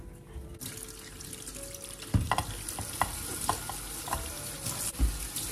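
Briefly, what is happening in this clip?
Tap water running into a kitchen sink while spice bottles and their lids are rinsed by hand, with knocks and clinks of the bottles against the sink.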